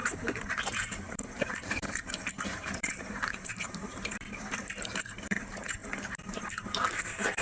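Close-miked chewing of a handful of rice and curry, with wet smacking and clicking mouth sounds. Near the end, fingers squelch through rice and curry on the plate.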